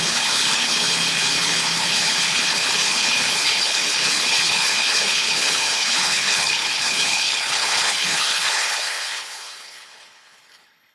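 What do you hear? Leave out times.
Rotary hammer drill boring a masonry bit into a hollow concrete block.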